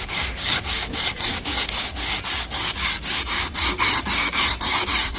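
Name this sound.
sandpaper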